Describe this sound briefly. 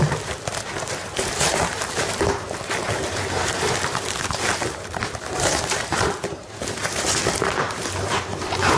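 Paper parcel wrapping being cut and torn open by hand: irregular crinkling and rustling of paper, with many sharp crackles.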